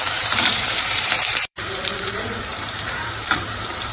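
Crushed small onions (shallots) sizzling in hot oil in a steel pressure cooker as they sauté, stirred with a wooden spatula that scrapes the pan now and then. The sizzle cuts out for an instant about one and a half seconds in.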